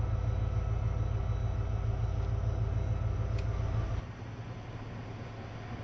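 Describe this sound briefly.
Car engine running close by with a low, steady throb.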